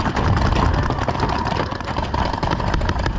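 Steady low rumble, with sharp paintball marker shots popping many times throughout.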